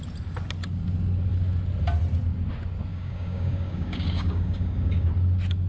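Steady low rumble of riding along a paved path, with a few light clicks and rattles scattered through it.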